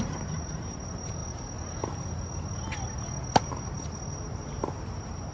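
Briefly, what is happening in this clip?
Tennis balls struck by racquets in a rally.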